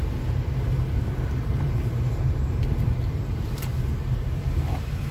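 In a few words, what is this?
whistling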